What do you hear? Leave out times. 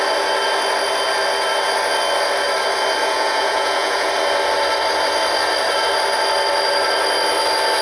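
Two HO-scale Athearn SD40-2 model locomotives running together, their SoundTraxx Econami decoders playing EMD diesel prime-mover sound through small sugar-cube speakers: a steady, buzzy diesel drone along with the models' motor and wheel noise.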